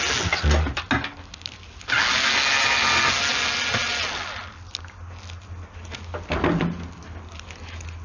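Cordless screwdriver whirring as it backs out Torx T15 screws from a dishwasher door: one run that stops about a second in and a longer run of about two and a half seconds starting around two seconds in. It is followed by a few light clicks.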